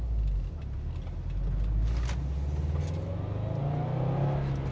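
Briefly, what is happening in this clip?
Subaru WRX's turbocharged flat-four engine and road noise heard from inside the cabin while driving.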